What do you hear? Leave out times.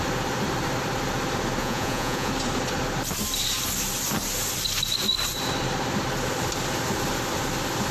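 Aluminium cut-off circular saw running steadily.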